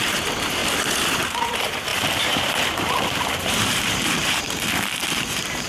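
Rustling and crinkling of napa cabbage leaves and a plastic sack being handled, with scattered crisp crackles as the leaves are pushed into the sack.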